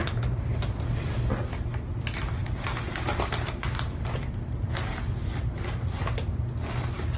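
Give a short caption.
Brown paper bag rustling and crinkling in irregular bursts as a cat pushes its head inside and paws at it, rummaging for food hidden in the bag.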